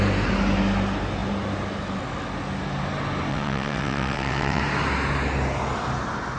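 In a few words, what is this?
engine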